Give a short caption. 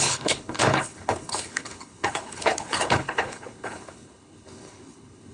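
Sliding-blade paper trimmer cutting card stock.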